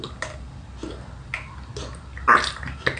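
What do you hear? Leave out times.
Liquid cream pouring from a carton into a plastic bowl.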